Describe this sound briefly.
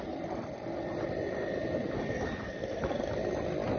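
Motorcycles riding along in a group at road speed, engines running steadily under a continuous rush of riding noise.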